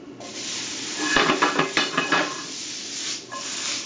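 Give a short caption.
Diced tomatoes sizzling in a hot stainless steel skillet.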